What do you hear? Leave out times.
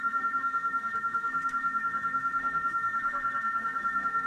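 RTTY data signal from an NTX2 radio transmitter keyed by an Arduino, heard through a radio receiver: two steady tones a few hundred hertz apart, switching rapidly back and forth in a fast, even warble.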